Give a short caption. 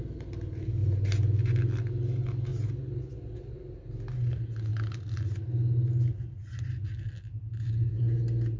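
Sheet of lined notebook paper being folded and creased by hand: scattered crinkles and scrapes as the folds are pressed.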